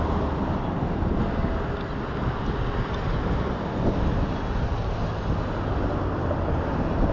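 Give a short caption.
Steady wind rushing over the microphone during a ride on a folding e-bike, with low rumble from the ride.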